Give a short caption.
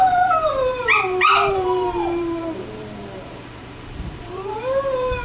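Husky howling in a run of drawn-out calls that slide down in pitch, again and again, with a few short sharp yips among them. It is a protest howl at being kept shut in the pen.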